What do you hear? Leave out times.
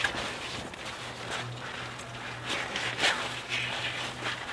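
Russian Ratnik 6SH120 shelter tarp rustling and crinkling as it is lifted and handled.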